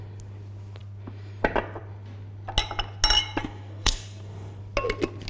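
Glassware and crockery clinking and knocking as a glass blender jar and a ceramic cup are handled: a handful of sharp taps with short ringing, starting about one and a half seconds in, over a steady low hum.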